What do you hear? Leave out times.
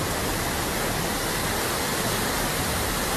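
Muddy flash-flood water rushing in a loud, steady wash.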